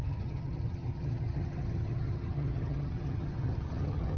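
Converted Mercedes truck's engine running slowly in stop-and-go traffic, heard from inside the cab as a steady low drone that shifts lower about four seconds in.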